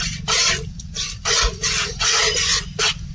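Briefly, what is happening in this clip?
A cow being milked by hand.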